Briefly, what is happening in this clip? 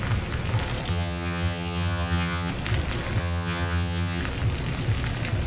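Steady rain falling on roofs and pavement, a constant hiss.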